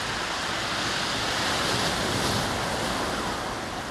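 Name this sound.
ocean waves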